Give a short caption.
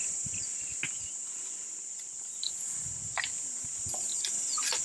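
An African elephant feeding close by.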